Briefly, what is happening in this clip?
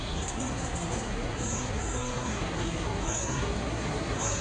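Forest ambience.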